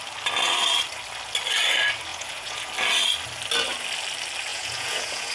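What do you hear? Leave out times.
Metal spoon scraping ground tomato sambal out of a clay cobek into a wok of hot oil, in quick repeated strokes, while the paste sizzles as it starts to fry.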